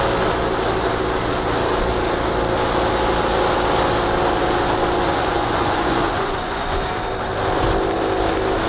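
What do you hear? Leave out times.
Ural Retro sidecar motorcycle's flat-twin engine running at road speed under steady wind and road noise.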